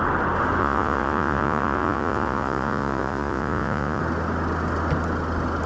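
Steady outdoor field noise with a low, even hum like a running engine, starting abruptly, with a faint click near the end.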